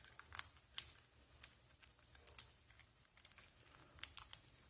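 Two cockatiels cracking and husking seeds in a seed dish: faint, irregular sharp crackles and clicks of beaks on seed hulls.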